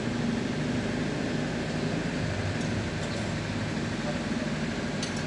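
Heavy engine running steadily at idle, an even low drone, with a couple of faint clicks about five seconds in.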